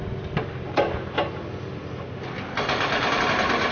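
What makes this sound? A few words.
power tool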